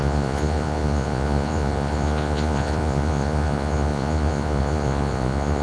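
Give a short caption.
Steady low rumble of diesel freight locomotives idling at a distance, with faint high chirps repeating evenly above it.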